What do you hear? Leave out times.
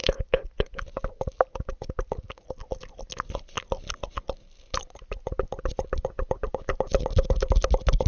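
Wet mouth sounds, rapid tongue and lip clicks and smacks, made into a black cone held over the microphone.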